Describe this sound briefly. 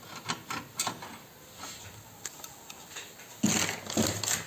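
Handling noises from an open DVR case.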